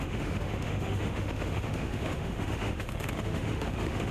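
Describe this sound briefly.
Cruiser motorcycle engine running at road speed, with wind rushing across the microphone.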